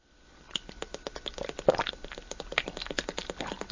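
Water bubbling: a dense, irregular run of small pops and bloops that begins about half a second in, after a brief hush.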